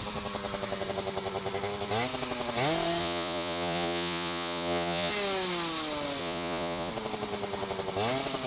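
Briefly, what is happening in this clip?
A 50 cc two-stroke racing motorcycle engine idling steadily.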